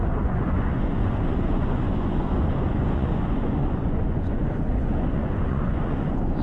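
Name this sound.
wind noise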